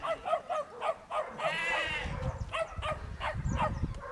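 Kelpie puppies yapping in quick runs of short, high barks, with a sheep bleating once about two seconds in.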